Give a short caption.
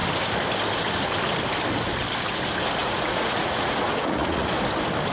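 Steady rushing of fast-flowing water, as in a river or torrent, with no break or change in level.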